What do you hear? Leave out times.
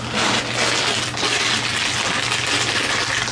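Small plastic bag crinkling and crackling in irregular bursts as it is handled and opened to get at GoPro mount adapters.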